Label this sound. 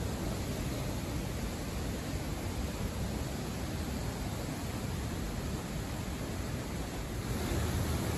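waterfall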